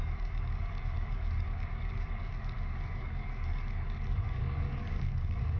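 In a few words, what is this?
car engine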